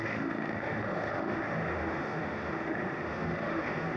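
Helicopter running on a rooftop helipad with its rotor turning slowly, heard from a distance as a steady, faint hum.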